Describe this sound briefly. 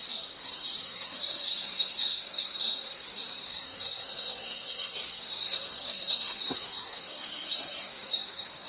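Chorus of several small songbirds chirping and singing, with quick repeated high notes overlapping throughout.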